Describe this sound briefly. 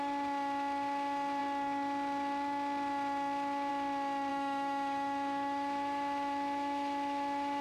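Electric motor and propeller of an RC foam plane, a Nitroplanes Easy Hawk, heard from the plane's onboard microphone.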